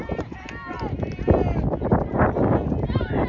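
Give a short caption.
Several voices shouting and calling out across a soccer field during play, with scattered short thuds.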